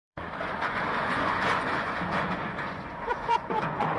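Loud steady grinding of a bulk carrier's steel hull scraping along a container ship, with scattered knocks and a few short squeals of metal about three seconds in.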